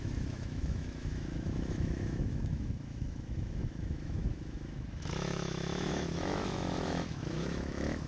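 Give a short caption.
Small single-cylinder pit bike engines running under way, the nearest one rising and falling in pitch as the throttle is worked, with rattling from the bike over rough ground.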